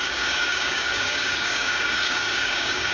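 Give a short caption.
Kitchen tap running steadily into a sink while potatoes are washed under it, with a faint steady whistle in the flow.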